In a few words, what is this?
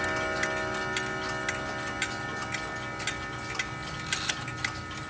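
clock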